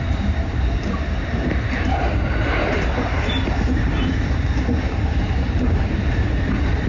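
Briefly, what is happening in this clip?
Steady low rumble of an electric commuter train running, heard from inside the train.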